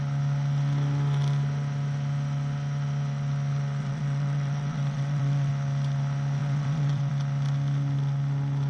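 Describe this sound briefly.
Engine and propeller of a powered hang glider running at a steady throttle, a constant unchanging drone in flight.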